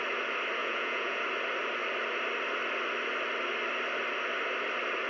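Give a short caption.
Two-way radio receiver hissing with steady static, no signal coming through between transmissions. The hiss is even and unchanging throughout.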